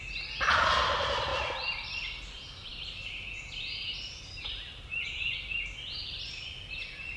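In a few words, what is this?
wild turkey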